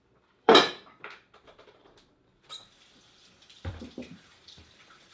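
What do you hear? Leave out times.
Kitchen handling noises.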